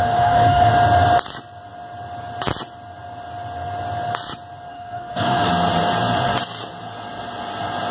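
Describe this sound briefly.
Stick (arc) welding of small steel parts.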